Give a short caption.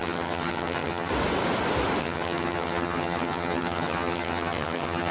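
The Aare river rushing through its narrow rock gorge: a steady, unbroken noise of fast-flowing alpine water.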